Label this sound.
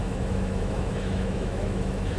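train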